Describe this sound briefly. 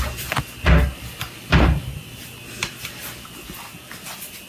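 Thuds and knocks from kitchen cupboard doors and dishes being handled while a bowl is fetched.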